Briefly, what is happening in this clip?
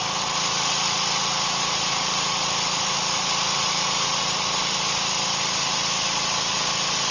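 Troy-Bilt 2200 psi gas pressure washer running steadily, its engine note under the hiss of the high-pressure spray from an oscillating tip on concrete.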